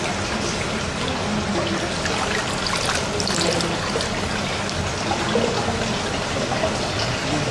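Steady running water, a continuous trickling pour.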